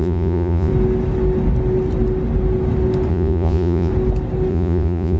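Airliner cabin noise as the plane taxis on the tarmac: the engines run with a steady low rumble and a constant hum.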